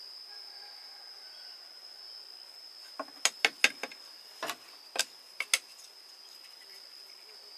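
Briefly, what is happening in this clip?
A steady high-pitched insect trill, such as a cricket's, runs without a break. Over it come scattered sharp clicks and knocks.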